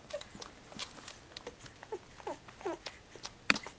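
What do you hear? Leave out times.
Newborn English springer spaniel puppies nursing: a faint, irregular run of wet suckling clicks and smacks, with many brief high squeaks and little whimpers scattered through it.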